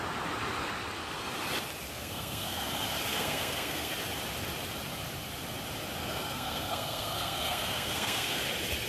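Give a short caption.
Small waves breaking and washing up the sand at the water's edge.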